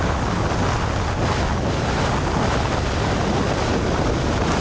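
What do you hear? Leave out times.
Steady wind rush buffeting the microphone of a car travelling at about 118 km/h on an elevated expressway in strong wind, over a low, even rumble of road noise.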